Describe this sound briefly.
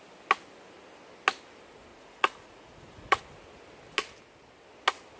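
Blade chopping into a green wooden pole.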